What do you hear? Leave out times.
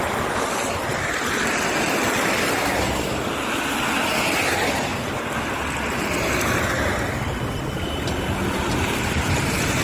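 71-631-02.02 low-floor tram running.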